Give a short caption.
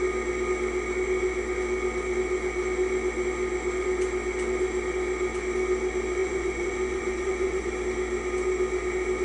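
Steady machine hum made of several fixed tones, unchanging throughout.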